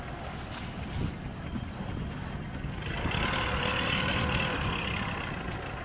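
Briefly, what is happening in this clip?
Boat engines on the river, with a steady low rumble of wind on the microphone.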